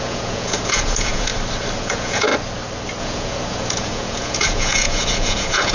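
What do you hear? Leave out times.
Kitchen knife finely chopping green bell pepper on a wooden cutting board.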